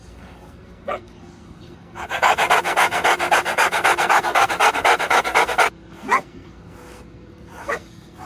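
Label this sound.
dog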